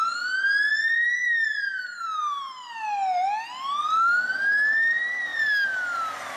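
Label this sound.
fire engine siren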